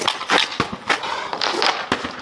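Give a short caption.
Hockey stick clacking against street hockey balls, the concrete and a plywood shooting pad during stickhandling and shooting.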